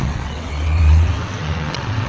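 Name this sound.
garbage truck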